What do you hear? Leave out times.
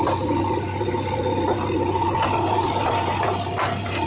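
JCB 3DX backhoe loader's diesel engine running as it digs and loads earth, with scattered knocks and clatters from the working bucket and arm.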